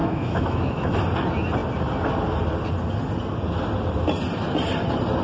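Double-stack intermodal freight cars rolling past: a steady rumble of steel wheels on rail, with a few sharp clanks, three of them close together near the end.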